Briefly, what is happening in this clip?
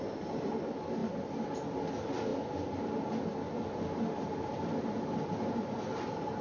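Appenzeller Bahnen metre-gauge electric train running steadily along the line, heard from the driver's cab.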